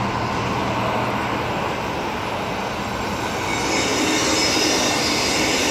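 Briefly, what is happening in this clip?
Steady freeway traffic noise.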